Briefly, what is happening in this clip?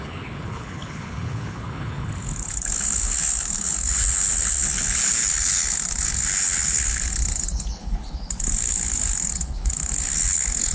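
Carp fishing reel's clutch buzzing as a hooked carp takes line.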